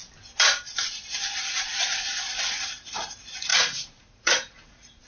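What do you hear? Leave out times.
Oil-painting brush working on a stretched canvas: a few short sharp strokes and taps.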